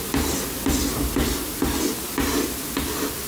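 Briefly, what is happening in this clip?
Chalk on a blackboard drawing small cell outlines.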